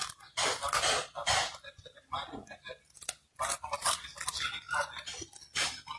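A puppy crunching a piece of raw carrot, with short, irregular crunches as her teeth bite through it.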